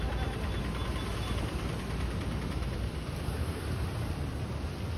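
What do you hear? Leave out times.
Steady outdoor rumble of rushing floodwater in a concrete channel mixed with traffic on the bridge road.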